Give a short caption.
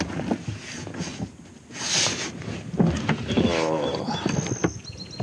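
Knocks, clunks and scrapes of a plastic sit-in kayak and fishing gear as a person climbs out onto a gravel shore.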